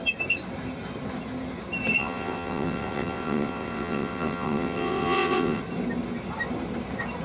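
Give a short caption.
Narrow-gauge goods train.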